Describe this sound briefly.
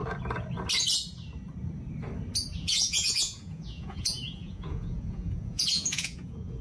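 Lovebirds chirping.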